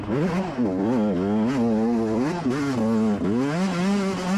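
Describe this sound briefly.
Dirt bike engine revving up and down over and over as the rider works the throttle climbing a steep slope.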